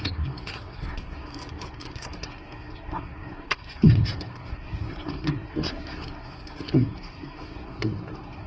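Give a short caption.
A fish being filleted with a knife on the gunwale of an aluminium boat, making scattered light knocks and scrapes.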